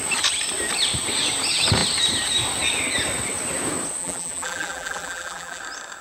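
Forest ambience with scattered bird chirps and light rustling, and one sharp knock about two seconds in. About four and a half seconds in it cuts to a quieter ambience with faint steady high tones.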